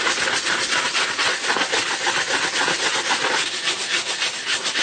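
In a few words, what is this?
shoe brush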